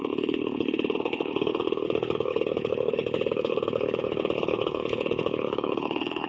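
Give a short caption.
A two-stroke chainsaw running at a steady idle.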